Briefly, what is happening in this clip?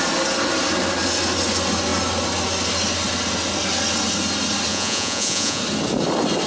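Via Rail passenger train passing close by.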